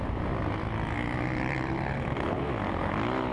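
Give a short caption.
Motocross dirt bike engine heard close up from the rider's own bike, revving up and falling back again and again as it accelerates through the track's turns and jumps.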